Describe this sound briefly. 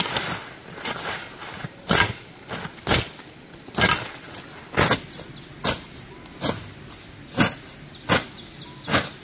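Machete slashing through grass and weeds.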